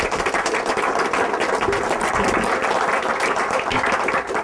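Audience applauding: many hands clapping at once, starting abruptly and fading out near the end, with one sharper, louder clap about three and a half seconds in.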